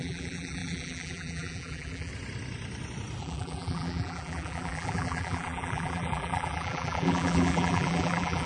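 Eicher three-cylinder tractor diesel engine running steadily under load, pulling a leveling bucket full of soil. It grows louder near the end as the tractor comes closer.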